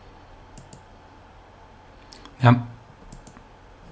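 A few faint computer-mouse clicks: a pair about a second in, one more just past two seconds, and another pair near the end.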